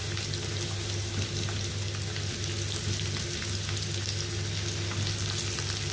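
Sliced onions, green chillies and curry leaves sizzling in hot oil in a nonstick wok: a steady fine crackle over a low hum. There is a single sharp knock near the end.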